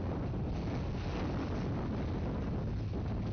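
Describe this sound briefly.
Wind buffeting a microphone held out of a moving passenger train's window, loud and steady, over the running noise of the coaches on the track.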